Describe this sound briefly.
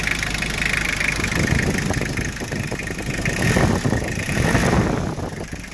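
Toyota Townace's 2-litre diesel engine idling steadily.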